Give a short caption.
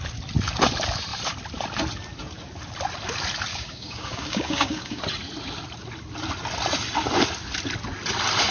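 Irregular splashing and sloshing of shallow muddy water as an aluminium basin is scooped through it, with wading steps and stranded fish thrashing in the mud.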